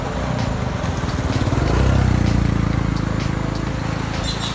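An engine drone swells to its loudest about two seconds in and then fades, like a motor vehicle passing by. Faint bird chirps start near the end.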